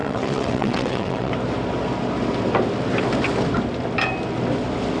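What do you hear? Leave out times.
Steady hum of a fishing party boat's engine, with wind on the microphone and a few scattered light knocks.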